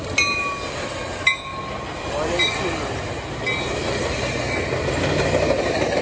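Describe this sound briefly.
Caltrain push-pull commuter train approaching and passing.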